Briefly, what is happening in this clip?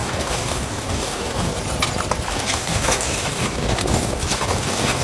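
Hooves of a carriage horse clip-clopping on a paved street as it pulls the carriage at a steady pace.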